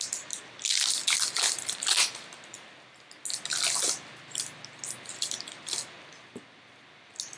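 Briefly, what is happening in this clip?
Trading cards and a foil card-pack wrapper being handled, crinkling and rustling in three bursts with quiet between.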